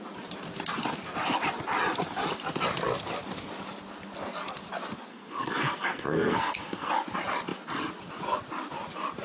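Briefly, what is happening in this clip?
Two Irish Wolfhounds play-fighting: irregular bursts of dog noises and scuffling, with sharp clicks scattered through.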